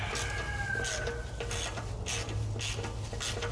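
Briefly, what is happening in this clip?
Hand ratchet clicking in uneven strokes as it backs out a hub bolt.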